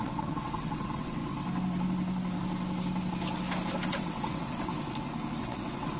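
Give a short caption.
JCB 3DX backhoe loader's diesel engine running steadily.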